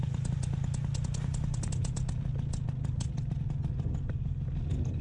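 Paramotor engine idling steadily, with a constant low hum and rapid irregular clicks over it.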